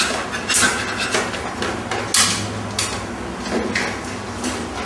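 Small dog panting and scrabbling as it climbs from a chair onto a kitchen counter, with short breathy puffs and one sharp knock a little over two seconds in.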